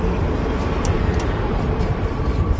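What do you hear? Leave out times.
Steady wind and road rumble on a moving fixed-gear bicycle's camera microphone, over city traffic with a bus alongside.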